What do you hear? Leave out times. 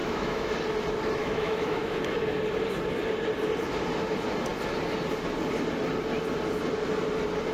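Moscow Metro 81-717/714 subway train running steadily, heard from inside the car: a loud, even rumble of wheels and running gear with a constant hum under it.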